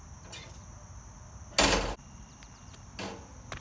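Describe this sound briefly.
Basketball dunk on an outdoor hoop.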